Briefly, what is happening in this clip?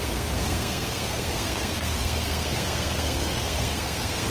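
Steady rushing noise of a flood-swollen creek running fast after a storm, mixed with falling rain, with a few light ticks scattered through it.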